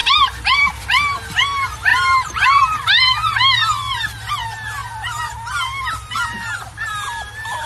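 A puppy whining in a rapid series of short, high-pitched cries, about two or three a second, which grow fainter and more wavering in the second half.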